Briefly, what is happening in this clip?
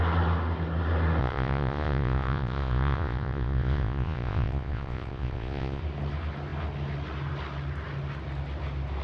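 Propeller engines of an amphibious water bomber droning steadily.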